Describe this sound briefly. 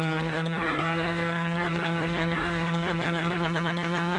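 Multirotor drone's motors and propellers humming steadily, heard close up from the aircraft's own camera, with a pulsing beat in places as the rotors drift in and out of step.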